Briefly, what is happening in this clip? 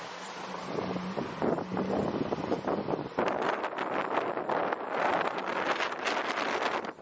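Driving noise heard from inside a moving car.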